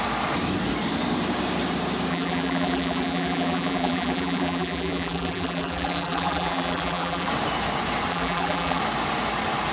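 2019 International A26 12.4-litre inline-six diesel on a test run: it is revved up about half a second in, held for a few seconds, then drops back to idle. A high turbocharger whine climbs with the revs and slowly falls away after them as the turbo spools down.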